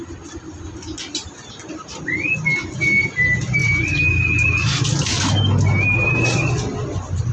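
Water being poured and splashing on a wet concrete floor around a dog cage, loudest around the middle. A thin high whining tone comes and goes over it a few times, rising at first and then held in short steps.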